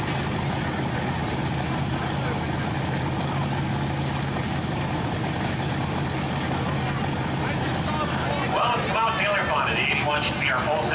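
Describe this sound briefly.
Steady low drone of dirt-track race car engines running.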